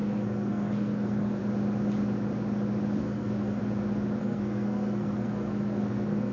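A steady low hum with a faint hiss underneath, unchanging throughout: background room noise of a machine or electrical equipment.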